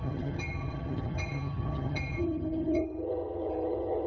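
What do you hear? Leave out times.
Diesel locomotive's multi-tone air horn sounding the grade-crossing signal.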